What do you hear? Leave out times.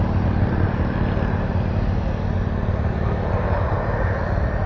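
Boeing 737-800's CFM56-7B turbofan engines at takeoff thrust, a steady jet noise heaviest in the low end, slowly fading as the airliner lifts off and climbs away.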